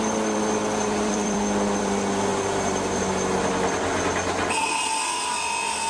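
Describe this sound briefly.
1885 Ober copying lathe and belt-driven shop machinery running while turning a wooden axe handle: a steady mechanical hum with a rasping wood-cutting noise.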